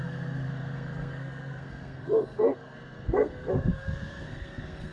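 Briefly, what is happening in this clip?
A dog barking in short sharp yelps, about ten in all in small clusters, over the steady engine of a snowmobile driving away and slowly fading.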